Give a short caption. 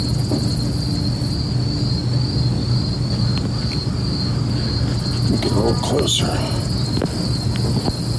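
Insects trilling in the background.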